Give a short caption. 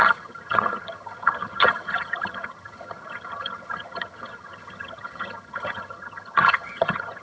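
Double-bladed kayak paddle strokes dipping into the water, with splashes against the kayak's bow over a steady lapping of water.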